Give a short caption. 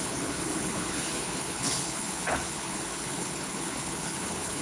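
Mazak VCN-510CII CNC vertical mill (12,000 rpm spindle) cutting metal under flood coolant: a steady mix of spindle whine, cutting noise and coolant spray.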